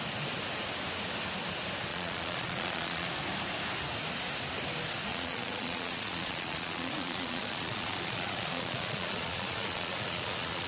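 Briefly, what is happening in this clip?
Waterfall cascading over boulders, a steady loud rush of falling and splashing water.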